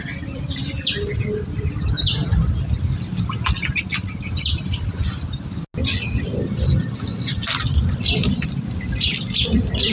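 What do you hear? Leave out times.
Small birds chirping in short calls on and off, faint, over a low rumbling background.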